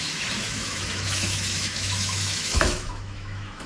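Kitchen tap running over hands being washed in a stainless steel sink, then shut off about three seconds in, with a single thump as it stops.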